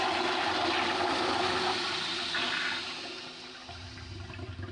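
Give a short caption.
Toilet flushing.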